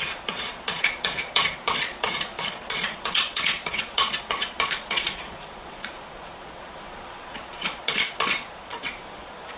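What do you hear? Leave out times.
A hand scraper working old gasket material off the crankcase mating surface of a Yamaha YZ125 two-stroke engine, in quick repeated scraping strokes.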